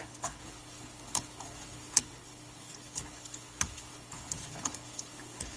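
Scattered small clicks and taps of fingers handling the plastic retaining clip and plunger of a dishwasher drain solenoid, with a faint steady hum underneath. The sharpest click comes about two seconds in.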